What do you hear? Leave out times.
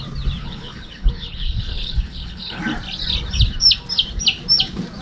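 A large brood of baby chicks peeping nonstop, many high chirps overlapping into a dense chorus, with a few low knocks and bumps from handling mixed in.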